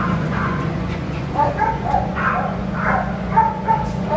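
A dog barking and yipping in play: a quick run of short, high barks starting about one and a half seconds in.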